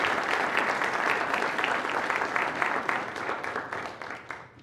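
Lecture-hall audience applauding, a dense patter of many hands clapping that thins out and dies away near the end.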